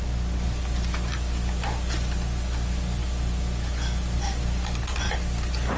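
Scattered light clicks and taps as taped mirror strips are handled and pressed into line, over a steady low hum.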